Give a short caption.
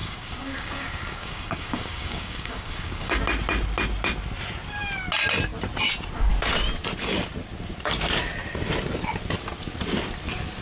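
Metal pot lid and aluminium cooking pot clinking and clattering over a wood fire.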